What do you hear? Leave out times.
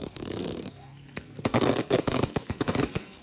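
A Warpath 260-shot firework cake firing a rapid volley of shots and bangs.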